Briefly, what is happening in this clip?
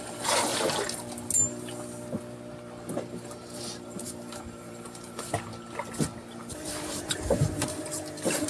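Thumps, knocks and water splashes from handling a freshly caught baby tuna and fishing line in a small open boat. Under them an outboard motor hums steadily at idle.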